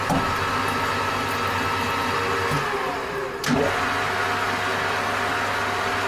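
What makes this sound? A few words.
metal lathe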